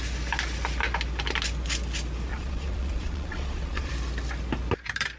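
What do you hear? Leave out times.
Light clinks and knocks of chopsticks and dishes on a countertop, and a soft rustle as drink powder is poured from a stick packet into a glass of water.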